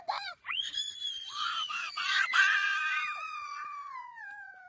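Children screaming in play: a few short high yelps, then one long high scream that slides slowly down in pitch, with a second voice crossing it briefly in the middle.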